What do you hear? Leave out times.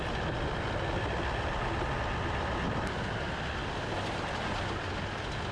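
Toyota LandCruiser 200 series driving along a dirt bush track.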